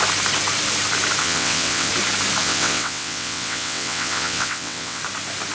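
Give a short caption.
Food bubbling and crackling as it cooks on the stove, a dense patter of small pops over a steady low appliance hum.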